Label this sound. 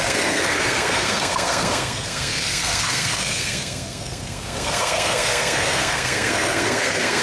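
sea waves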